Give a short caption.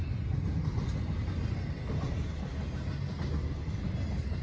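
Double-stack intermodal well cars of a freight train rolling past at trackside. Steel wheels on the rails make a steady, loud rumble, with repeated clicks as the wheel sets go by.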